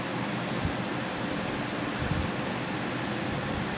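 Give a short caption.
Steady hiss of room noise, like a fan.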